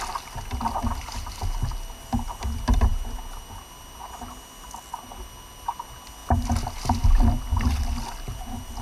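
Irregular knocks and thumps against a plastic fishing kayak's hull, with water sloshing, as a hooked yellowtail is brought alongside to be landed. A louder stretch of thumps and low rumble starts suddenly about two thirds of the way in.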